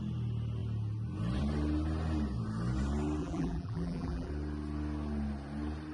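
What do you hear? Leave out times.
Big-turbo Fiat 500 Abarth's 1.4-litre turbocharged four-cylinder, breathing through a catless downpipe and a single Magnaflow muffler with half its packing removed, running loud with long steady stretches and rises and falls in revs.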